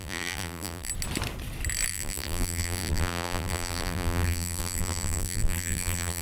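Small spinning reel being cranked to bring in a hooked lake trout: a run of rapid mechanical clicking and whirring from the reel's gears that picks up about one and a half seconds in and keeps going.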